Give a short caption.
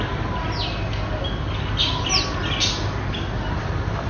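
Bulbuls, a fledgling and its parents, calling back and forth: short, scattered high chirps and quick downward notes over a faint, steady low background rumble.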